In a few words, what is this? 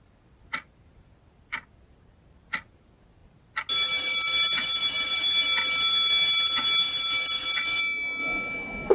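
school bell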